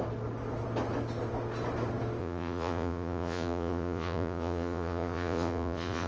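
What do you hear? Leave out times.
Inside an Ohmi Railway electric train running along the line: a steady low hum over the rumble of wheels on rails, with frequent sharp clicks and rattles.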